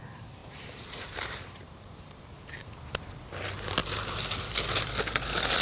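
Dry leaf litter crackling and rustling under hands on the forest floor, with a few sharp snaps. It is faint at first and grows louder and denser from about halfway in.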